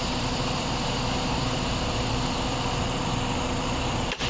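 Steady mechanical drone of a running motor or small engine, even and unchanging, with a brief dropout near the end.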